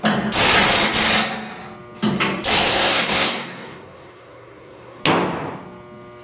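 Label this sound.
air ratchet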